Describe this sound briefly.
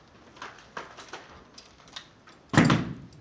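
Clacks and stamps of a rifle drill team on a hard floor.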